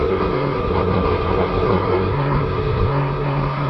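Dafra Next 250 motorcycle engine running steadily while riding, with a slight change in its note a little over halfway through.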